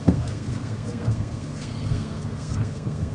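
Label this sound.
microphone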